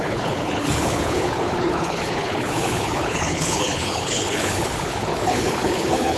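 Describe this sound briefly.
Steady room ambience of a busy indoor public space: a constant wash of background noise with faint, indistinct distant voices.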